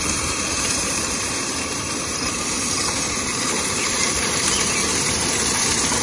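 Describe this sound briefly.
Tomato sauce sizzling in a frying pan on a camp stove, with a wooden spoon scraping and knocking against the pan as it is stirred, in a few clusters of clicks.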